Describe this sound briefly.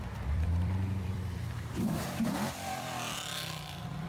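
Muscle cars driving past one after another, their engines rumbling and revving as each pulls away.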